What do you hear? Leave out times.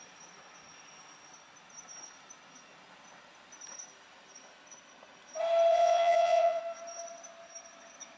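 Passenger coaches rolling slowly along the track with a faint, steady high-pitched wheel squeal.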